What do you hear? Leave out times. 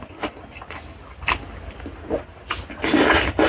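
Close-miked eating sounds: a person chewing mouthfuls of rice and pork curry eaten by hand.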